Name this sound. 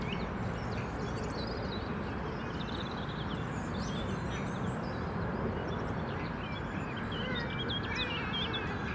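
birds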